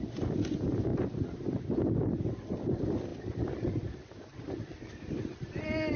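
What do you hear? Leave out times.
Outdoor background noise: a steady low rumble, which turns louder and uneven.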